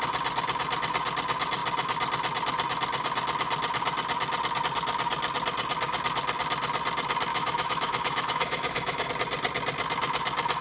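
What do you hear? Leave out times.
Meccano-built twin-cylinder steam engine with 1950s Mamod oscillating cylinders running steadily on steam from its copper boiler: a fast, even chuffing beat of exhaust and moving parts.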